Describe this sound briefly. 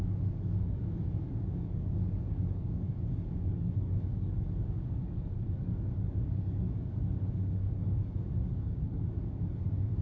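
Steady low drone of a car cruising at highway speed, heard from inside the cabin: engine and tyre road noise with no change in pace.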